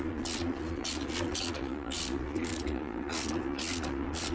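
Repeated short rasping strokes of hand-tool work, about two or three a second at uneven spacing, over a steady low hum.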